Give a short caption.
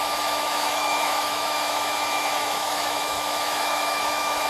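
Handheld hot-air blower running steadily, a rush of air with a steady whine, as it heats knitted fabric to shrink its shrinking yarn.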